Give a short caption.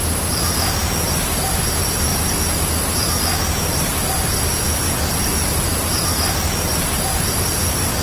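Insects trilling: a thin, very high, steady cricket-like trill that breaks off briefly a few times, with fainter pulsing chirps beneath it.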